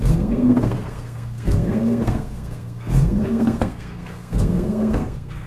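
Large bronze church bell, cast by Cavadini in 1931, swinging full-circle in a wooden frame. Its clapper strikes about every one and a half seconds, and a deep, steady hum (the great bell's low B-flat) rings on between strokes.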